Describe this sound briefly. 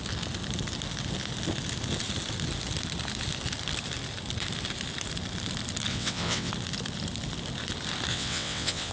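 Wood campfire burning under a wire grill.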